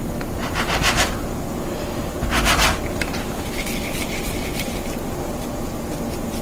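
A knife cuts through soft milk mochi dough against a wooden cutting board in two short scraping strokes about two seconds apart. Faint rubbing follows as hands pick up and roll the sticky pieces.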